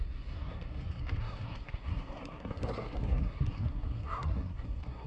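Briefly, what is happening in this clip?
Mountain bike descending a dirt trail at speed: wind buffeting the microphone, tyre noise on the dirt, and the bike rattling with many small knocks.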